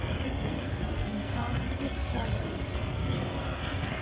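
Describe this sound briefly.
Dense layered noise collage of several recordings playing at once: a steady, thick wash of noise with short pitch glides and buried voice-like sounds running through it.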